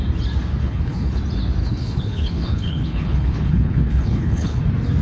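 Small birds chirping in the trees, a run of short high chirps mostly in the first three seconds, over a steady low city rumble.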